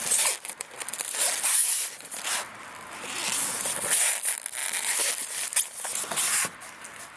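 Cardboard flaps and styrofoam packing rustling and scraping as hands shift things around inside a box, coming and going in uneven bouts.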